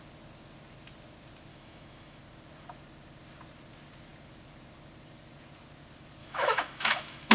Ave, Queens, NY, USA - Brief meeting between a house cat and two crows
A brief encounter between my cat and two crows perched on the pole next to the window.
United States of America, 3 November 2020, ~07:00